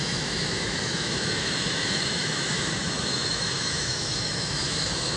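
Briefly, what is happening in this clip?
Jet engines running steadily: a constant high whine over a broad, even roar.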